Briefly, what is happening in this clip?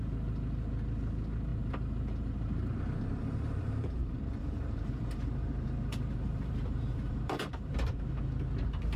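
Kubota Grand L4760 tractor's diesel engine and front snowblower running, heard from inside the cab, with a few sharp clunks.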